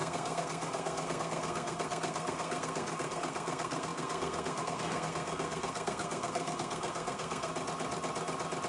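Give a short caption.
CNY E900 portable embroidery machine stitching a design, its needle running at a rapid, even pace while the hoop carriage moves the fabric.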